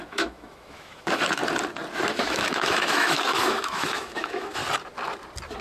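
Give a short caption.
Metal clicks and knocks from a homemade ammo can wood stove being handled and put together.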